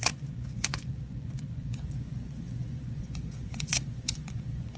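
Small piece of clear adhesive tape clicking and crackling as fingers wrap it around a strand of yarn: scattered sharp clicks over a low steady hum.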